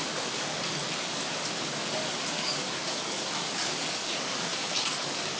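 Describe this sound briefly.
Heavy rain mixed with hail: a steady dense hiss, dotted with scattered sharp ticks of hailstones striking hard surfaces.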